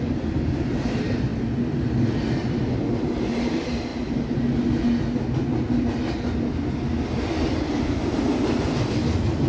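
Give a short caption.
Double-stack intermodal freight train's well cars rolling past at close range: a loud, steady rumble of steel wheels on rail, with scattered clicks as the wheels cross rail joints.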